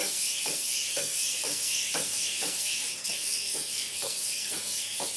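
HEBI Daisy modular hexapod robot walking on a tiled floor: a steady high hiss that swells in time with its gait, with soft regular knocks about twice a second as its feet step.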